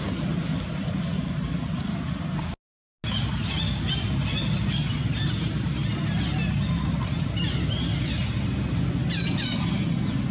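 Clusters of short high-pitched squeaks and chirps, several to a cluster, over a steady low engine hum, with a brief dropout to silence about two and a half seconds in.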